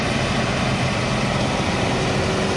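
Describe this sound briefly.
Combine harvester working a wheat field: its engine and machinery run with a steady, loud drone.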